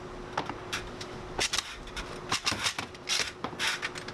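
Hard candy pieces and metal bars of a candy-cutting machine knocking and clattering, about a dozen sharp clacks in uneven clusters, over a steady faint hum.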